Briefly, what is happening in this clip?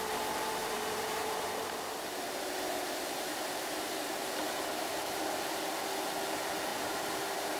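Loaded diesel light trucks running past on a mountain road: a steady hiss of engine and tyre noise with a faint engine hum that drifts slowly in pitch.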